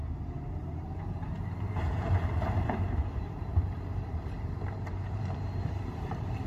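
Wheel loader's diesel engine running under load as it drives forward with a bucket of rock, a steady low rumble that grows louder about one and a half to two and a half seconds in. A single sharp knock sounds about three and a half seconds in.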